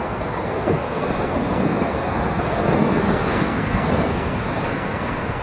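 Whitewater rapids rushing around an inflatable raft: a steady, loud noise of churning river water close to the boat.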